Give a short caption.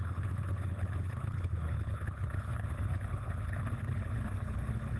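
Honda GX160 single-cylinder four-stroke engine running hard and steady under race load, heard close up from a camera mounted on the machine itself.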